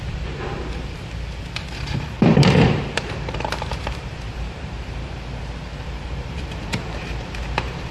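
Vinyl wrap film being handled on a plastic car grille, with one loud thump-like knock about two and a half seconds in that dies away over half a second, and a couple of faint clicks later, over a steady low hum.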